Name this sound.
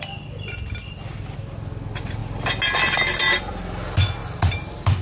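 hammer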